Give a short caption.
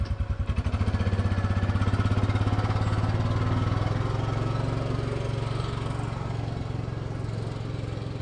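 A few scattered knocks and clatters.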